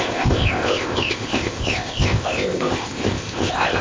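Running footsteps thudding on a paved path, with a bird calling a quick series of short falling chirps, about three a second, that stops a little past the middle.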